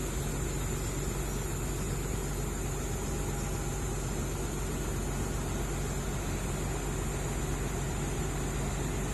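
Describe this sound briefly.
Heavy diesel engine running steadily at a constant speed, a low even hum with no revving.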